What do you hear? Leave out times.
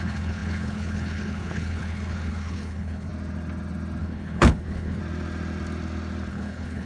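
Mitsubishi Minicab kei truck's engine idling steadily.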